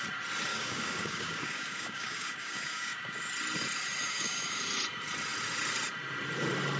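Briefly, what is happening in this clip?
Hand-held turning tool cutting a large wooden blank spinning on a wood lathe: a continuous rough scraping hiss with many brief breaks as the tool lifts off the wood, over the steady whine of the lathe's electric motor.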